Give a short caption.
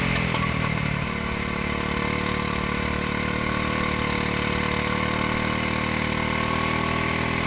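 Go-kart engine running hard on the track, its pitch climbing as it pulls and dipping briefly when the throttle comes off for corners.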